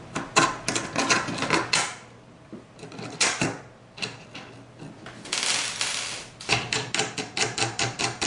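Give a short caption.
Small metal bolts, nuts and washers clicking and clattering against a clear acrylic mounting plate and a controller circuit board as they are fitted together. The clicks and knocks come at irregular times.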